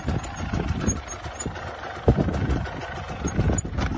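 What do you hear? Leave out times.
Dirt bike engine running at low revs while the bike rolls down a steep concrete slope.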